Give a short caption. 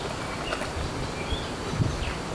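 Muddy puddle water sloshing and splashing as a Siberian husky wades and lies down in it.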